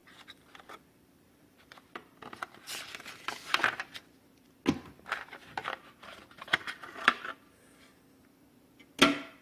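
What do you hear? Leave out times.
An SSD's cardboard retail box and black plastic packing tray being handled as the drive is opened up and lifted out: irregular rustling and scraping with a few sharp plastic clicks and knocks.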